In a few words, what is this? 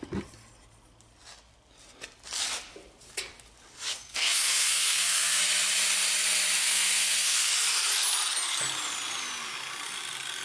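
angle grinder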